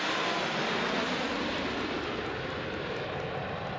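Jet roar of the Frecce Tricolori formation of Aermacchi MB-339 PAN jets passing overhead. It is loudest and brightest right at the start, then turns duller and lower as the formation moves away.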